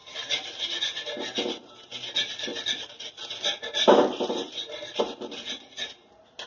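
Steel spoon scraping and rubbing across an iron tawa, spreading ghee over the pan in repeated rasping strokes, with louder scrapes about one and a half and four seconds in. A short knock near the end.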